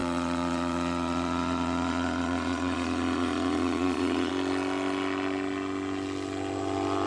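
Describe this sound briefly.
Two-stroke McCulloch engine and pusher propeller of a Bensen gyrocopter in flight, fitted with custom mufflers.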